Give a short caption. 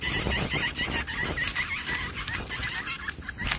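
Lesser coucal chicks begging in their grass nest: a fast, continuous rasping and ticking, with a few low thumps as they move.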